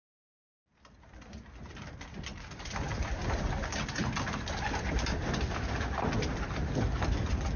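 Silent at first, then fading in about a second in: racing pigeons feeding at a wooden feeder trough, many sharp clicks of beaks pecking, with low pigeon cooing.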